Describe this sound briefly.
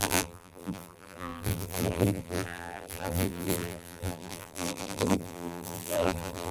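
Old carpet and debris being pulled and handled on a van floor: a run of irregular scraping, tearing and rustling noises with short crackles.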